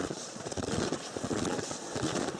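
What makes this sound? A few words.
footsteps in snow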